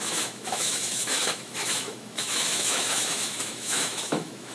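Plastic protective wrapping rustling and crinkling in irregular bursts as a soundbar is pulled out of it, ending on a louder knock.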